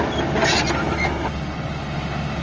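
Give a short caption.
Caterpillar D5K crawler dozer's four-cylinder diesel engine running steadily under load as the dozer pushes soil, with short squeaks and clanks from its steel tracks now and then.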